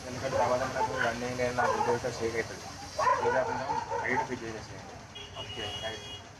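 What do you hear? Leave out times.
A person talking (words not transcribed) over a steady low background hum.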